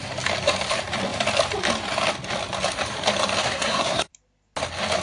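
Ice cubes rattling and clinking against a bowl and a metal can as the can is spun by hand in salted ice, churning a homemade ice cream mix to freeze it. The clatter cuts out suddenly for about half a second near the end.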